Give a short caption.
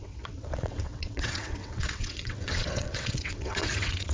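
Close-miked eating of rice with chicken liver curry by hand: chewing and many sharp wet mouth clicks, with the squelch of fingers mixing curry into rice on a steel plate.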